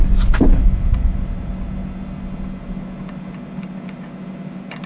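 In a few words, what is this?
castle nut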